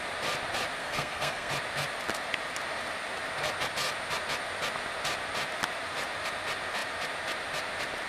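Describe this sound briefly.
Drill press motor running steadily while a 16 mm drill bores a row of holes in a wooden board.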